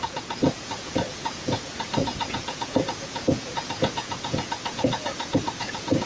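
Water drops falling one at a time onto a stainless steel sink strainer: a steady drip, about two light ticks a second, with fainter ticks between them.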